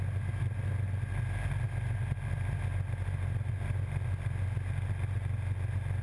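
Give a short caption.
Motorcycle cruising at a steady speed on the open road: a constant low rumble of engine, tyres and wind buffeting the microphone, with no change in revs.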